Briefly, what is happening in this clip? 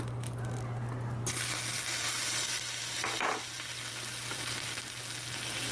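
Shrimp frying in melted butter in a miniature stainless-steel frying pan.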